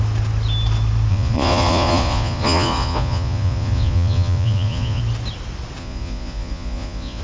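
A thrown basketball hits something with a sharp crash and a glassy clinking ring about one and a half seconds in, followed by a smaller knock about a second later. Birds chirp faintly in the background.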